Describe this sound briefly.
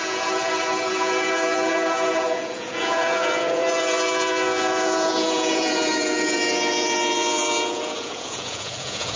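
Freight locomotive's multi-tone horn sounding two long blasts.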